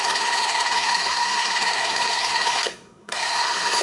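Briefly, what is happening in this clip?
Braun Nizo 561 Macro Super 8 camera's electric drive motor running with a steady whine. It is switched on and off repeatedly.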